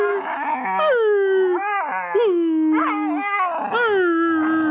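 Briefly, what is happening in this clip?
Pit bull puppy making play vocalizations.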